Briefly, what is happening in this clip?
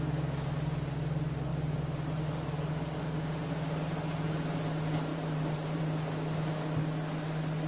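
A steady, low, sustained drone with a higher tone above it, layered over waves washing against rocks.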